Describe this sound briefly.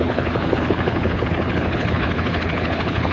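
Bell 212 helicopter in flight on approach: the steady, rapid beat of its two-bladed main rotor over the sound of its twin turbine engines.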